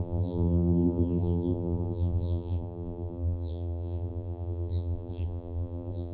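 Small birds chirping in many short, high, quickly falling calls over a steady low rumble.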